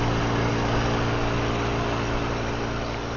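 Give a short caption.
An engine running steadily at an even speed.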